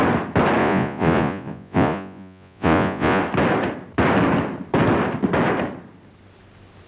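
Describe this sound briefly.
Gunshots in a shootout.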